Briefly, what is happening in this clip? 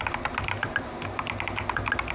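Typing on a YunZii CoolKiller CK98 mechanical keyboard fitted with Polar Bear Ice Blade switches.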